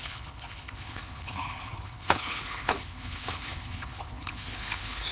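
Soft, wet chewing of fatty beef rib meat pulled off the bone, with a couple of sharper clicks about two and a half and three seconds in.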